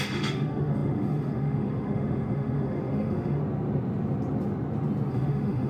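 Steady low mechanical hum. In the first half-second there are a few sharp clinks as peeled garlic cloves land in a steel karahi.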